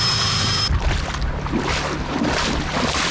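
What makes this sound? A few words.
fuel pump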